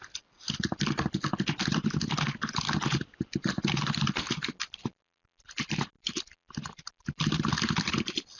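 Typing on a computer keyboard: fast runs of keystrokes in several bursts, with short pauses between them.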